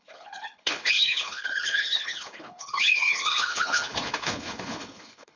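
Girls' voices sped up to a high chipmunk-like pitch, in long squealing cries that glide up and down.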